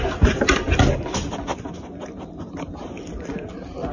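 Chihuahua eating soft food from a hand, with a quick run of wet chewing clicks and lip smacks over the first couple of seconds, then quieter. It opens with a sharp knock, the loudest sound.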